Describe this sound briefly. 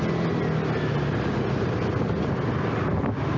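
Yamaha 2012 underbone motorcycle's small single-cylinder engine running under way, its pitch rising and falling with the throttle, over steady road noise.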